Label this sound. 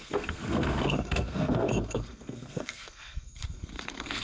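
kayak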